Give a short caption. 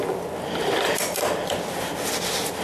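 Metal clicks and clatter of a hand tool fitting a stainless steel nylock bolt at the lower mount of a Lambretta's rear shock absorber: a few separate clicks.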